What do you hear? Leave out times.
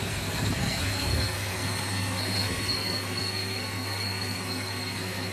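Corded electric leaf blower's AC motor running flat out while over-volted through a variac.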